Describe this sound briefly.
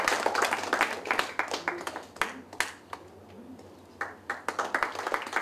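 Audience applauding in two rounds.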